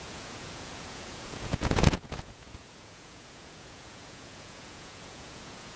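Steady hiss of the microphone and recording system. About one and a half seconds in, a short, loud burst of crackling clicks breaks it. After that the hiss is lower and slowly builds back.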